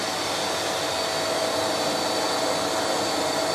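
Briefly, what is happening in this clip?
Record Power DS300 disc sander running steadily together with the shop vacuum that extracts its dust, a constant motor tone under the airflow noise. Short scratchy rasps come several times as a wooden template is pressed against the spinning sanding disc to round its edges.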